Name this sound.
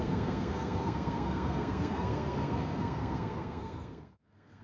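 traffic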